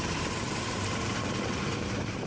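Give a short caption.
Motorcycle riding along the street, its engine running under wind rushing over the microphone.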